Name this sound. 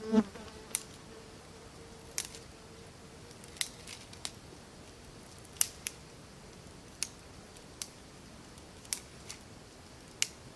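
knife carving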